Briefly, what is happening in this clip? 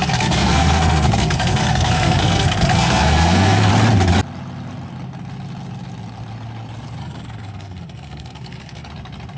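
Lifted mud truck on tractor tires.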